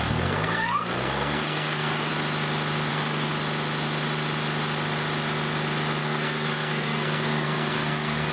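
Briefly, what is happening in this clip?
Wood-Mizer LT40 Wide hydraulic sawmill running under load, its engine drone loud and even as the band blade cuts the log.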